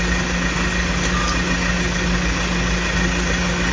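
New Holland tractor's diesel engine idling steadily in neutral, heard from inside the cab, left running to cool down after a long road run. A short faint beep sounds once, about one and a half seconds in.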